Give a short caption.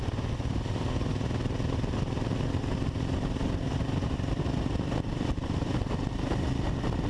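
Honda XRV750 Africa Twin's V-twin engine running steadily at cruising speed, under a constant rush of wind noise on the microphone.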